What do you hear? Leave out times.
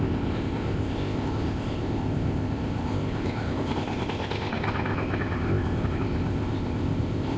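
Double-stack container train's well cars rolling past: a loud, steady rumble of steel wheels on the rails that holds without a break.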